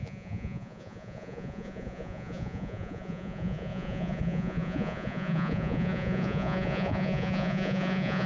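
Piston-engined warbirds growing steadily louder as they approach. A steady propeller-engine drone strengthens through the second half and dips slightly in pitch near the end as the aircraft pass.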